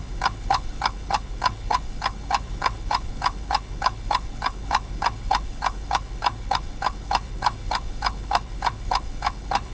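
A clock ticking, faint and perfectly even, about three to four ticks a second.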